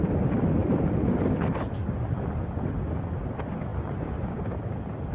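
Steady low rumble of jet aircraft engines.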